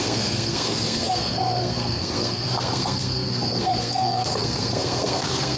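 A steady high-pitched insect drone from crickets, with a bird calling twice, each call a short note followed by a longer one. There is light rustling of dry leaf litter.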